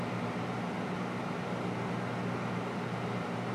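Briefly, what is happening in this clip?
1983 Kenmore convection microwave running on its microwave cycle with a steady low hum.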